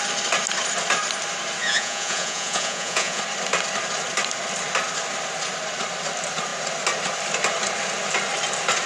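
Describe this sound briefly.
Class 50 diesel locomotive running slowly light engine.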